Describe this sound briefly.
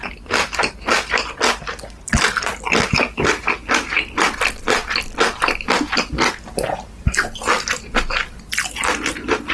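A person chewing food close to the microphone.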